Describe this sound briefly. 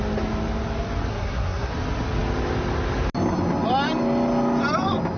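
A car engine under hard acceleration, pitch climbing steadily through each gear and dropping back at each upshift, several times over, with wind and road noise, heard from inside a moving car.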